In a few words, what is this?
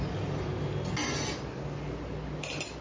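spatula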